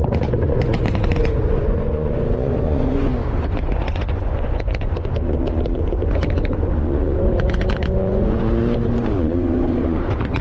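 A car engine revving repeatedly, its pitch climbing and dropping several times, over a steady low engine rumble with scattered sharp crackles.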